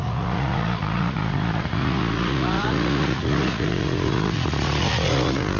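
Dirt bike engine running under varying throttle, its pitch rising and falling, with a few sharp knocks.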